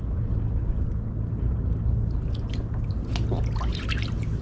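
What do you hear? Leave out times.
Water dripping and splashing against a kayak over a steady low rumble.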